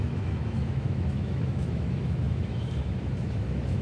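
Steady low rumble of outdoor city ambience, heaviest in the bass, with no pauses.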